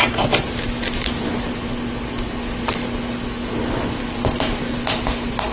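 Short sharp clicks of LEGO Technic plastic parts being handled and snapped together, pins pressed into a beam and a connector fitted on. There are a few near the start, one about two and a half seconds in, and several in quick succession near the end, over a steady low hum.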